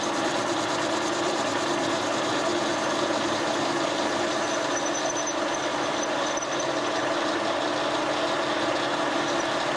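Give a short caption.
Metal lathe running.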